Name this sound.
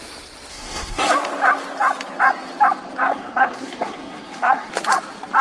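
dog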